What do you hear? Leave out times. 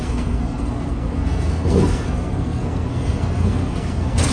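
Scania L94UB city bus heard from inside the cabin, under way.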